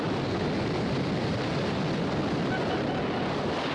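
Wind rushing over the microphone of a camera falling with a jumper in a fast cable-controlled descent: a loud, steady roar of air noise.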